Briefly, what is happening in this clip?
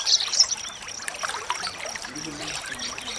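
Small songbirds singing.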